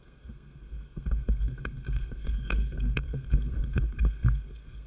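An airsoft player's footsteps at a quick walk or jog on tarmac and gravel, with heavy low thuds and irregular rattling clicks from the rifle and kit. The sounds build up about a second in and fade out shortly before the end.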